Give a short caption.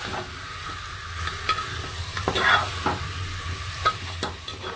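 Chicken pieces in masala frying with a steady sizzle in a pressure cooker pot, stirred with a slotted metal spoon that scrapes and clinks against the pot's metal sides.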